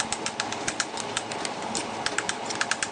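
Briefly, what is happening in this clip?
Two metal spoons mashing boiled potatoes in a nonstick frying pan.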